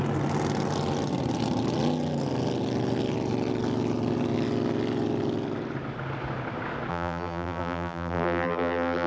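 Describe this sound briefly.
Supercharged drag boat racing engines run hard down the course, their pitch gliding up and down as the boats accelerate and pass.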